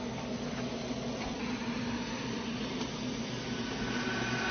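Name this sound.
car tub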